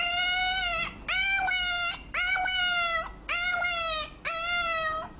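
Puppy howling in a steady string of long, high-pitched howls, about one a second, seven in all.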